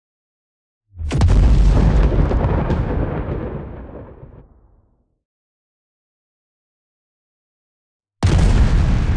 Sound effects > Natural elements and explosions
Custom explosion sound part 3 fate staynight 10172025
destruction, dynamite, large, cannon, slam, bassy, slappy, noise, artillery, slap, boom, tnt, kaboom, grenade, loud